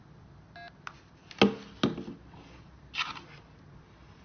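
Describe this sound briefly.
A Nokia 918 analog mobile phone being handled.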